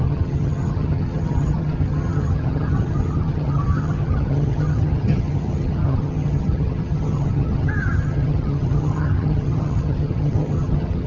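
Crows cawing several times over a steady low rumble.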